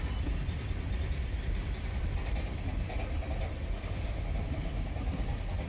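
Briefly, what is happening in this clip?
Freight cars of a CSX manifest train rolling past.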